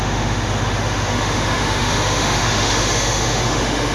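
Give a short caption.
A DB Class 66 diesel locomotive's two-stroke EMD V12 engine runs with a heavy, steady low hum.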